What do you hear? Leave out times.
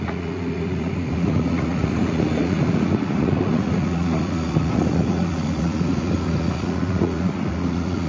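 Heavy diesel dump truck engine running, with two short air hisses from its air brakes.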